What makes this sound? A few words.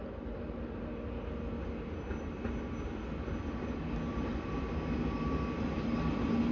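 freight train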